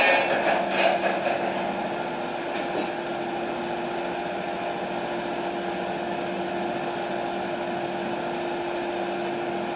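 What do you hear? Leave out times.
TimberKing 1220 sawmill's engine idling steadily.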